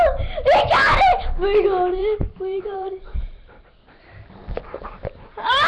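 Wordless high-pitched squealing and whining, gliding up and down in quick bursts, then a few short held notes, and a loud squeal sweeping down in pitch near the end.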